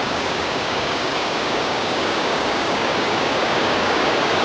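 Steady, even hiss of room tone with no distinct events, growing slightly louder toward the end.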